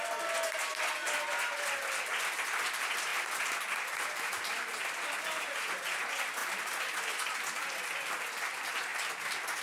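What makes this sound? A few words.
applause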